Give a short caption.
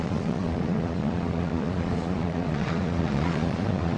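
Ocean surf breaking and washing over a rock wall, with wind buffeting the microphone.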